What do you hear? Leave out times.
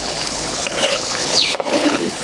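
Braising sauce simmering in a large wok while a metal ladle scoops it and pours it back over the fish and tofu, with a few light knocks of the ladle against the wok.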